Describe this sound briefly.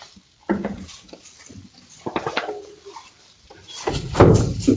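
A dog whining and crying several times.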